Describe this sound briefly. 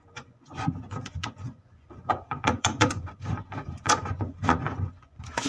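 A short screwdriver turning out the screws in the freezer compartment of a one-door refrigerator, heard as runs of rapid clicking and scraping in bursts with short pauses between them.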